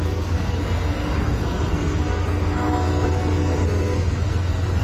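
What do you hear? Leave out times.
Amtrak Superliner bilevel passenger cars rolling steadily past, their wheels rumbling and clattering on the rails, with a few short wheel squeals.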